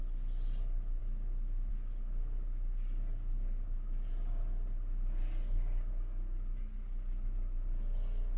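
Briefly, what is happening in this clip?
MAN expedition truck's diesel engine running as the truck rolls slowly along, heard from inside the cab as a loud, steady deep rumble.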